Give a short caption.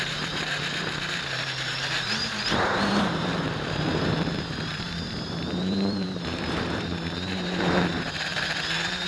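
Quadcopter's electric motors and propellers buzzing in flight, the pitch wavering up and down with the throttle.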